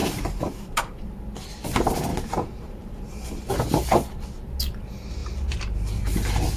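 Loose book pages handled and turned over by hand, paper rustling in a series of short swishes.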